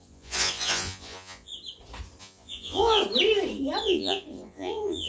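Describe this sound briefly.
Small pet birds chirping, short high chirps repeated throughout.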